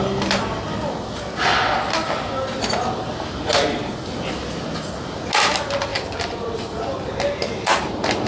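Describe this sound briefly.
Scattered clicks and knocks of a wrench and plastic housing parts as the top cover of a Stihl MS 660 chainsaw is unfastened and lifted off.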